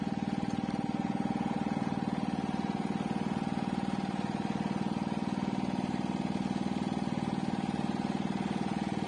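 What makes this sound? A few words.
boat engine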